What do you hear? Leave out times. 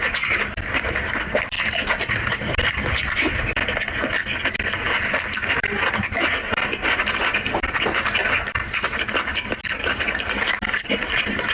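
A person eating rice and curry by hand: wet chewing and mouth sounds with many small clicks and smacks.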